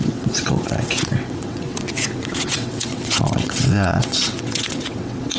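Stack of baseball cards in plastic sleeves and rigid top-loader holders being flipped through by hand: faint plastic crinkling with irregular sharp clicks as the holders knock and slide against each other.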